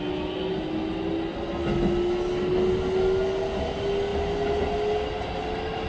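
Keikyu 1500 series train's Toyo IGBT VVVF inverter and traction motors, refitted from field-chopper control, heard inside the car as the train accelerates. Several whining tones rise slowly in pitch over the rumble of the wheels on the rails.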